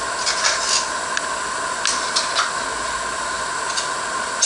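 Light clicks and scrapes of a small utensil against a hand mixer's wire beaters and a stainless steel bowl as batter is scraped off them, with a sharper click near the end. A faint steady hum runs underneath.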